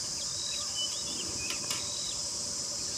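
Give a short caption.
Steady high buzzing of an insect chorus, crickets or cicadas, in grassland, with short faint chirps and a few sharp clicks.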